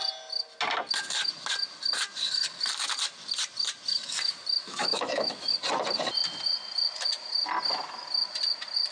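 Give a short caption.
Woodworking with a power drill.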